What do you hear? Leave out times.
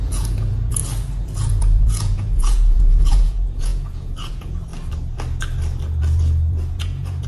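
Close-up chewing of Thai green papaya salad eaten by hand.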